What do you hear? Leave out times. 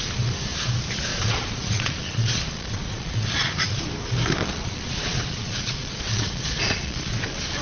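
Scattered light clicks and rustles of a cardboard toy package being handled and turned over in the hands, over a low hum that pulses at a regular rate.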